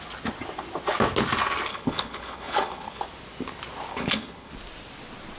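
Sharp clicks and knocks of small hardware and hand tools being handled on a wooden workbench. The loudest cluster comes a little over a second in, with lighter ticks after it and another knock just past four seconds.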